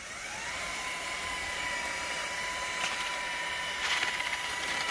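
Handheld electric paddle mixer winding up in the first second, then running at a steady whine as its paddle churns a batch of hot-mixed lime mortar (sand, stone dust and quicklime) in a metal dustbin. Gritty scraping of the mix against the bin grows harsher about three seconds in and again from about four seconds.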